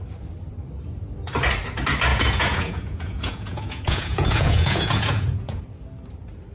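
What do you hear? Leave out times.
Cordless impact driver undoing the jockey wheel clamp bolts on a camper trailer drawbar in about five short bursts, with small metallic clicks and knocks between them.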